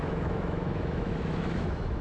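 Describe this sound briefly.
Motorcycle riding along a road: steady, loud wind rush over the microphone with the engine running evenly underneath.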